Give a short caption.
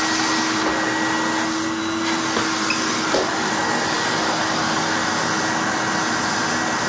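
1991 Numatic Henry HVR200 cylinder vacuum cleaner running steadily, a constant motor hum with a fainter high whine over the rush of air, as its floor tool is pushed over carpet.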